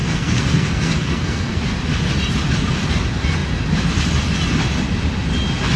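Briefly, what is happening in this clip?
Empty rock hopper cars of a freight train rolling past: a steady rumble of steel wheels on rail with clickety-clack over the rail joints.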